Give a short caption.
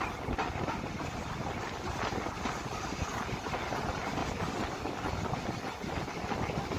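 Steam train under way, heard from the first carriage behind the tender of BR Standard Class 4MT 4-6-0 No. 75014: a steady running noise with the wheels clicking over the rails.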